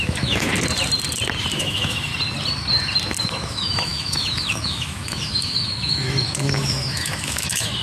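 Small birds chirping and trilling all through, high calls with quick downward slurs, over scattered sharp clicks.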